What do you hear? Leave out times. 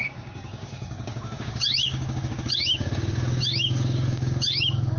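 Long-tailed shrike (cendet) singing.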